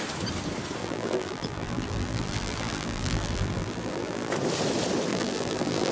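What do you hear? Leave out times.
Steady wind buffeting the microphone and sea washing around a small fishing boat, with occasional light clicks.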